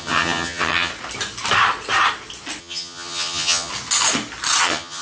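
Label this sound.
chewing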